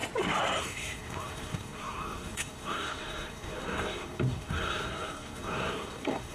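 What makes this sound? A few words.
metal detector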